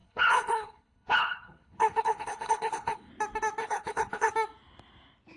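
A baby squeals twice in quick succession, then babbles a fast, even string of repeated high-pitched syllables for about three seconds, with one short break.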